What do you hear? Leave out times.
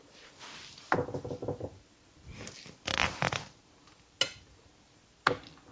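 Thick cake batter being scooped and scraped into a cake pan, with scattered knocks and clicks of the utensil against the bowl and pan and a few short scrapes.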